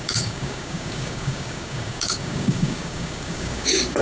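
Three faint, sharp clicks over near silence, about two seconds apart: a computer mouse being clicked while a screen share is started.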